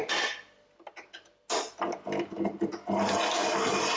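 Breville stand mixer: a couple of knocks and clicks as the mixer head is handled, then the motor starts and runs steadily at speed 3, the beater creaming butter in the stainless steel bowl.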